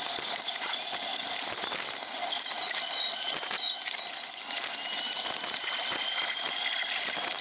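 Open-sided Volk's Electric Railway car running along its track: a steady high whine with irregular clicks and rattles from the wheels and car.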